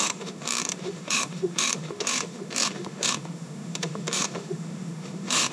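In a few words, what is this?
ratchet wrench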